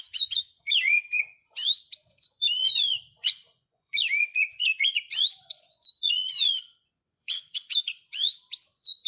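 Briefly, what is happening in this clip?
Male Oriental magpie-robin singing almost nonstop: loud, rapid phrases of varied whistles, trills and clicks, broken only by a few short pauses.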